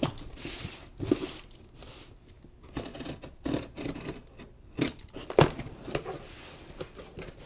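Box cutter slicing the packing tape along the seams of a cardboard mailing box, with irregular scraping, tearing and short knocks as the cardboard is handled and turned.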